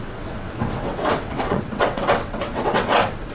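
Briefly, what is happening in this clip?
Paintbrush scrubbing oil paint onto a stretched canvas.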